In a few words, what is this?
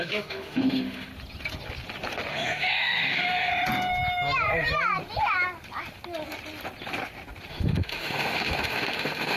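wheelbarrow scraping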